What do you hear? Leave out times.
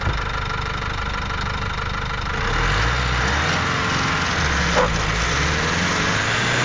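Nissan Navara NP300 2.3-litre turbo diesel accelerating hard from a standing start, its engine note climbing and dropping back at the gear changes, over steady road and mud-tyre noise.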